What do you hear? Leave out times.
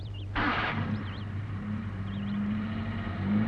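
Car engine starting up and revving.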